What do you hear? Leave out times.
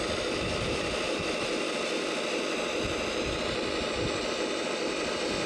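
Electric-driven hydraulic pump of a 1/12-scale Earth Digger 4200XL RC hydraulic excavator whining steadily as the boom and bucket are worked.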